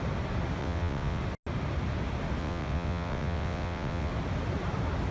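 Steady heavy rush of water from a large waterfall, Niagara's Horseshoe Falls, pouring over its crest. The sound cuts out for an instant a little under one and a half seconds in.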